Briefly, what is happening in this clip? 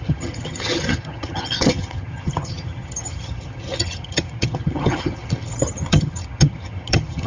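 A spade digging by hand in a trench of stony soil: irregular sharp clinks and scrapes of the blade, some coming in quick runs.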